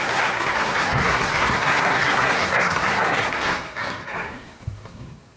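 Audience applauding at the end of a speech. It is loud at once, holds for about four seconds, then dies away, with a couple of low thumps during it.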